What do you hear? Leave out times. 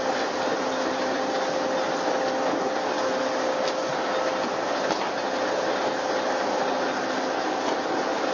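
A boat's engine hums steadily under wind and sea noise.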